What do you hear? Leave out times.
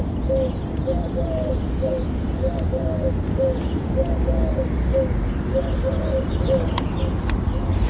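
Outdoor birdsong.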